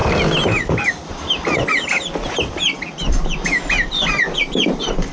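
Chickens calling in many quick, high chirps and peeps, with a few sharp knocks scattered through.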